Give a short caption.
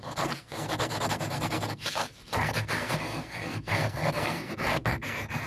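Drawing on paper: quick, irregular scratchy strokes of a pen tip across the sheet, with short pauses between lines.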